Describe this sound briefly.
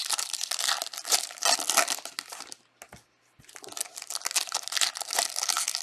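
Foil trading-card pack wrappers crinkling and tearing as packs are ripped open by hand. The rustling comes in three long spells.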